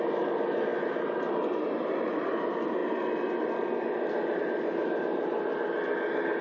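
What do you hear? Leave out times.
G-scale model train running on its track: a steady running noise of the train rolling on the rails, even throughout.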